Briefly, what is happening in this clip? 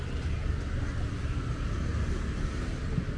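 Road traffic going by: a steady low rumble of cars.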